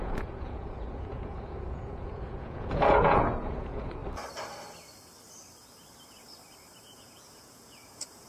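Wind and tyre noise from a bicycle riding a paved path, with one loud, brief jolt about two and a half seconds in as it rolls onto a steel bridge deck. Partway through the sound drops abruptly to quiet outdoor ambience with faint bird chirps and one sharp click near the end.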